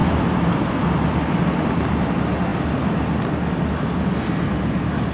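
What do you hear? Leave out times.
Steady rumble and hum of electric trains at a station platform: an older Kintetsu train slowly pulling in, alongside the stationary Kintetsu 8A series set.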